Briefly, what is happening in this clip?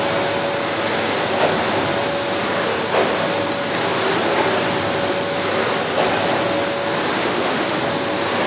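Goblin GCV303B bagless cylinder vacuum cleaner running with a steady motor whine over a rushing hiss of air, its carpet and floor nozzle pushed back and forth over carpet, with a few faint knocks.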